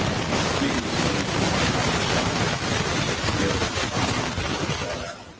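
Loud, steady rushing noise like static or wind on a microphone, spread evenly from low to high pitch, with a voice faintly buried beneath it. It drops away about five seconds in.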